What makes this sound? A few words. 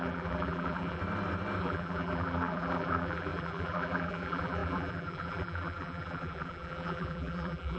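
drone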